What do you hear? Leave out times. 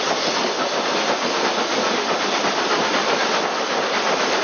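Steam-hauled train running through a tunnel, heard from inside a carriage: a loud, steady rush of wheel, exhaust and smoke noise closed in by the tunnel walls.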